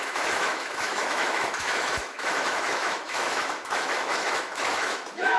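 A crowd of people clapping hard together, performing a drilled rhythmic clapping routine: a dense, loud wall of hand claps.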